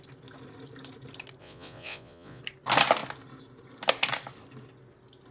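A thin stream of water forced through a Sawyer Mini squeeze filter runs into a stainless steel sink. A few loud, sharp bursts come in the second half, around three and four seconds in.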